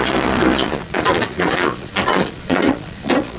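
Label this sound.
pliers on sheet metal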